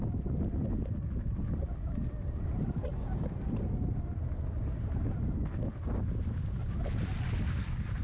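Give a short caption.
Heavy wind buffeting on the microphone while a Sur-Ron electric dirt bike is ridden over rough ground, with frequent knocks and rattles from the bike.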